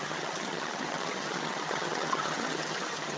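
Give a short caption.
Steady rush of a shallow river running over rocks and riffles.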